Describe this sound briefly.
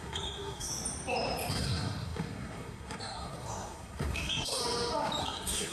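Basketball game in a gym: a ball bouncing on the hardwood floor, sneakers squeaking in short bursts, and players calling out, all echoing in the large hall.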